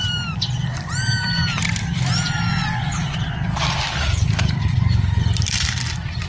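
Young kitten mewing three times, high-pitched calls of about half a second each, the hungry cries of a six-week-old stray. Later come a few light clicks as dry kibble is dropped into plastic dishes.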